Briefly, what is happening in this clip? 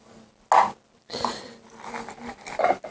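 Knife cutting a lemon on a wooden cutting board.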